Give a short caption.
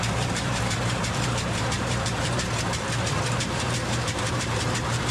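John Deere tractor engine running while towing a pea picker, the picker's reel and beaters rattling fast as it strips cream pea vines.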